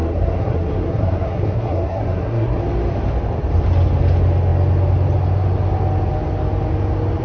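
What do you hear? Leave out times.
Scania K320UA articulated city bus heard from inside the passenger cabin while driving: a steady low diesel engine drone with driveline whine and road noise.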